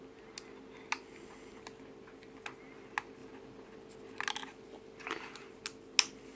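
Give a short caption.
Small plastic model-kit parts being handled and fitted by gloved fingers: scattered faint clicks and taps over a steady low hum.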